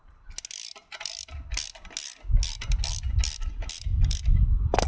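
Socket ratchet clicking as a bolt is undone, a series of separate sharp clicks a few times a second. A low rumble joins underneath about halfway through.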